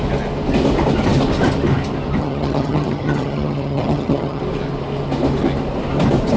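JR 115 series electric train running, heard from inside the car: a steady running hum with wheels clacking irregularly over the track joints.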